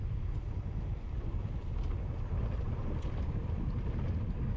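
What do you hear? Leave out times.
Wind rumbling on a GoPro action camera's microphone as a mountain bike rolls along a trail at speed, with tyre noise and scattered clicks and rattles from the bike.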